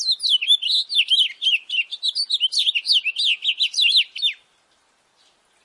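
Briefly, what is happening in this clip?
Male house finch singing.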